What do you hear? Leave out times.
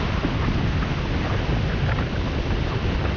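Wind rushing over the microphone of a moving motorcycle: a steady low rumble that stays level throughout.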